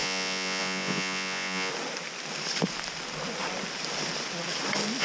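A hiker's footsteps on a wet, muddy, leaf-covered path and the rustle of a rain jacket and backpack rubbing near the camera, over a steady hiss. A few sharp knocks stand out, the loudest about two and a half seconds in and again about four and a half seconds in.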